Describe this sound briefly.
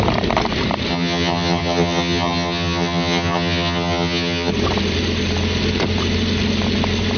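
Car engine running steadily while driving, heard from inside the cabin.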